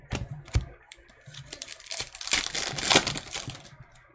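A couple of sharp clicks of cards being handled, then a trading card pack's wrapper crinkling and tearing as it is ripped open, loudest about three seconds in.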